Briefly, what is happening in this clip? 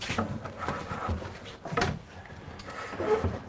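Fiberglass fish stick knocking, clicking and scraping against the wood ceiling and the hole it is being fed through, with the rustle of gloved hands working it. Irregular.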